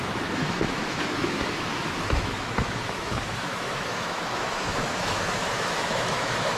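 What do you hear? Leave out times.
Steady rushing of a stream over rocks.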